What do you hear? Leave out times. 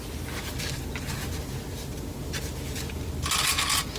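Rustling and light clicks of the stiff bag panels being handled and bent into place.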